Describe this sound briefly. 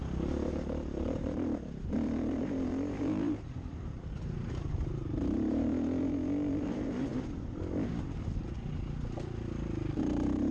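KTM EXC 350 four-stroke single-cylinder enduro engine, rising and falling repeatedly as the rider opens and closes the throttle.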